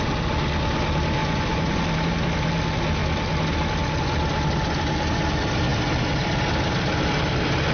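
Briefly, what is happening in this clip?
A 1980 VAZ 2101's 1.2-litre inline-four engine idling steadily.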